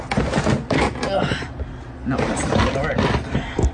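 Several sharp knocks and bumps of a handheld phone being moved around and set down on a kitchen counter, with low talking between them.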